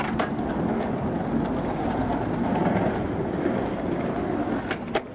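Skateboard wheels rolling on concrete pavement in a steady rumble, with sharp clacks of the board just after the start and two more about four and a half seconds in.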